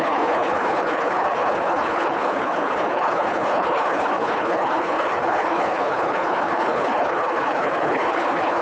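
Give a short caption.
Steady jet aircraft noise in flight, engines and rushing air heard from aboard an aircraft flying with the formation; even and unchanging throughout.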